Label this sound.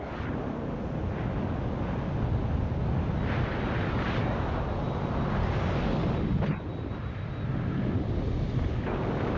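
wind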